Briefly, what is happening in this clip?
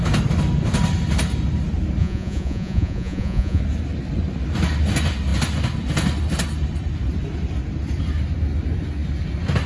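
Freight train of covered hopper cars rolling slowly by in a switching move, with a steady low rumble from the wheels.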